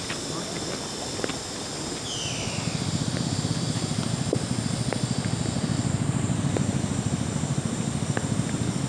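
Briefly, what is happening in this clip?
Steady high buzzing of tropical forest insects.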